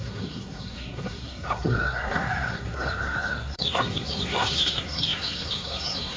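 Chickens calling: a drawn-out call about two seconds in, then a quick run of short, high chirps through the second half.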